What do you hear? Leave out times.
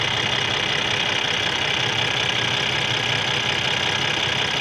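Cummins ISX15 inline-six diesel engine idling steadily, heard close up in the open engine bay.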